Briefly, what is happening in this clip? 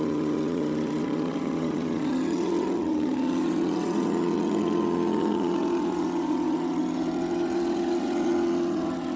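Off-road competition 4x4's engine revving up and down repeatedly while it winches through deep mud.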